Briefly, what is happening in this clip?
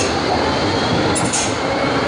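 Docklands Light Railway B2007-stock two-car train running along the platform, with steady wheel-on-rail and motor noise and a handful of short, sharp high-pitched clicks and squeaks from the wheels and track.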